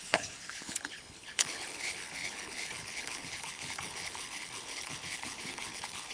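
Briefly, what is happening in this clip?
A few sharp clicks and knocks from a fishing reel and rod as a lure is cast.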